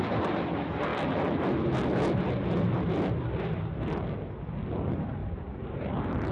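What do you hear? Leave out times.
F/A-18F Super Hornet's twin turbofan jet engines at high power as it rolls and pirouettes: a loud rumble with a ragged crackle, swelling and easing as the jet turns.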